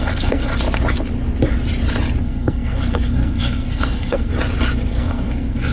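Wooden spoon stirring thick, boiling sugar-butter-honey syrup in a stainless steel saucepan, rubbing and scraping through the mixture with a few sharp clicks and knocks against the pan. A steady low hum runs underneath.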